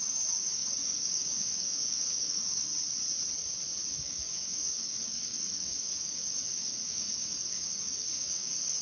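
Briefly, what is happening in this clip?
Insect chorus making a steady, high-pitched drone that runs unbroken.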